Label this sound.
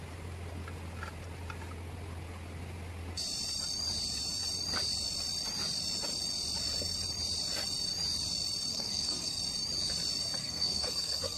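insect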